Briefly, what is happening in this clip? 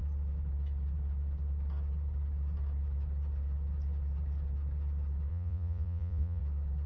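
Engine of an old side-loader log truck idling steadily, with a few faint clinks now and then.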